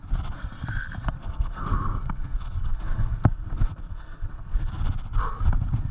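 A large saltwater spinning reel, a Shimano Twin Power 8000 SW, being cranked against a hooked giant trevally, under a steady low rumble of wind and handling noise on the camera. A few short hisses and sharp clicks come through, one clear click about three seconds in.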